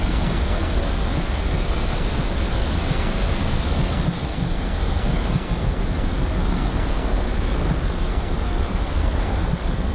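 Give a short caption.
Upper Mesa Falls, a 114-foot-high, 200-foot-wide waterfall on the Henrys Fork, pouring over the cliff: a loud, steady, unbroken rush of falling water, heavy in the low end.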